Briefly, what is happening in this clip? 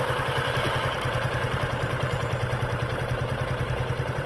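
Motorcycle engine running while the bike is ridden along the road, with steady road and wind noise.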